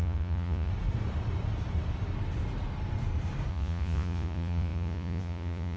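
Interior sound of a Wright StreetLite single-deck bus on the move: its Mercedes-Benz (Daimler) OM934 four-cylinder diesel engine running with a low steady drone, mixed with road and tyre noise and a few faint rattles from the cabin. The level eases slightly toward the end.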